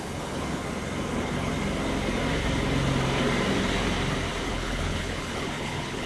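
Steady low mechanical hum with hiss, swelling a little in the middle and easing off again.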